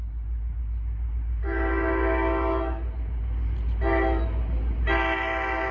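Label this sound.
train horn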